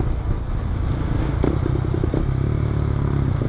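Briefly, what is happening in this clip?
KTM motorcycle with an Akrapovic exhaust, dB-killer removed, running as it is ridden.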